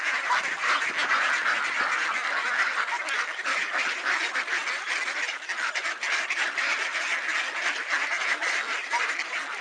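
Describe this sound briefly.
A large flock of ducks, white domestic ducks and mallards, quacking without a break, many calls overlapping at once.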